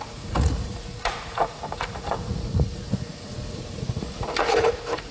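Scattered clicks and knocks of a flathead screwdriver prying plastic radiator-side trim and its pop clip loose in a car's engine bay, with a louder cluster of sharp clicks near the end.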